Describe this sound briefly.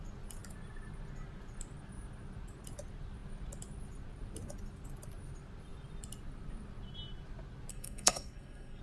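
Sparse computer mouse clicks, irregularly spaced and faint, over a low steady room hum.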